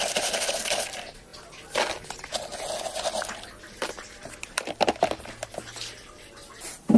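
Kerupuk bawang (dry onion crackers) rattling against each other and the plastic jar as they are scooped out, in two stretches of about two seconds and a second and a half. Scattered clicks of handling follow, with a dull thump near the end.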